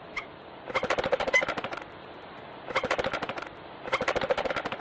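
Marabou stork clattering its bill: a single sharp clack, then three runs of rapid wooden-sounding clacks, each about a second long, over a faint steady hiss.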